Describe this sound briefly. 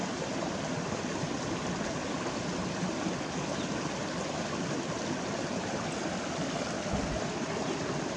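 Shallow rocky stream flowing, a steady rushing and trickling of water over stones, with a few faint clicks.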